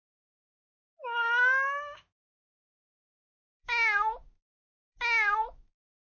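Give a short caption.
Recorded domestic cat meows played back by a cat-sounds phone app, one clip looped after another.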